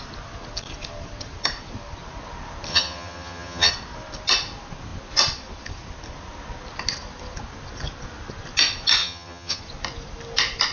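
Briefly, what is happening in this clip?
Eating sounds.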